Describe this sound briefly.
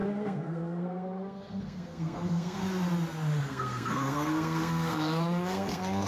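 Rally cars with turbocharged four-cylinder engines taking a tight hairpin one after another, each revving hard, dropping and climbing through the gears as it brakes, turns and accelerates away. There are a few sharp cracks among the engine notes.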